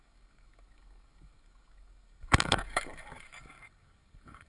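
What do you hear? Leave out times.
Underwater ambience heard through an action camera's waterproof housing during a spearfishing dive: a steady muffled wash of water. A few sudden loud bursts of rushing noise break through it.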